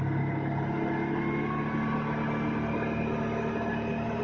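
Kawasaki Teryx S side-by-side's 783 cc parallel-twin engine running at a steady speed while being driven, over a steady rush of road and wind noise. Its note steps up in pitch shortly after the start.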